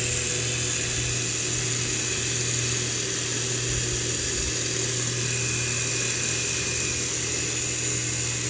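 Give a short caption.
Toy remote-control helicopter's small electric rotor motors running steadily with a high-pitched whine over a low hum.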